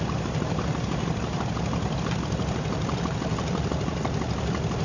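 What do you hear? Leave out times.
Curtiss-Wright R-2600 Twin Cyclone 14-cylinder radial engine running steadily and loudly, its propeller turning.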